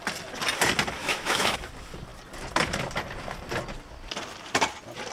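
A folding camp cot being handled and set down on gravel: metal frame clatter, fabric rustling and crunching stones, with a few sharp knocks.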